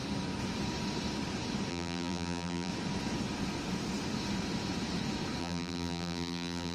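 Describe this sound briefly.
Tohoku Shinkansen bullet train running at speed, heard inside the passenger car: a steady low rumble with a faint steady whine.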